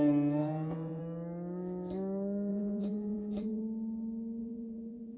Sound effects > Other
TOONBoing-Samsung Galaxy Smartphone, CU Guitar, Boing, Up, Long Nicholas Judy TDC
A long guitar boing up.
boing, guitar, long